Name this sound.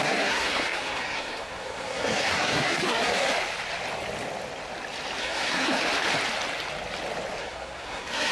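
ocean waves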